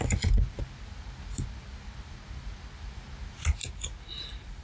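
Computer keyboard keystrokes: a quick run of clicks in the first second, one lone click, then a few more clicks near the end.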